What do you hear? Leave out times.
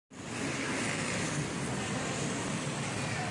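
Steady street traffic noise from cars and motor scooters passing along a busy road.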